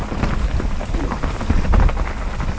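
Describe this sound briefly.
Mountain bike rolling fast down a dirt trail: wind rumbles steadily on the microphone, while the tyres crackle over the ground and the bike rattles and knocks over bumps.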